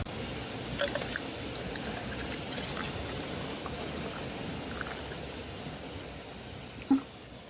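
Orange juice poured from a bottle into a glass mug: a steady trickling pour with a small clink about a second in. A short knock sounds near the end as the sound fades out.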